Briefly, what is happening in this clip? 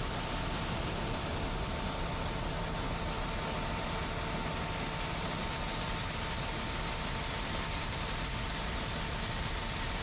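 High-pressure water jet hissing steadily as it sprays against a dump truck's steel body and rear tyres, over a steady machine hum with a faint held whine.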